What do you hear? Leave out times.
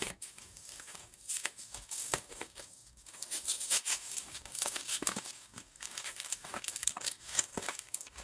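Trading cards handled, with light scattered clicks.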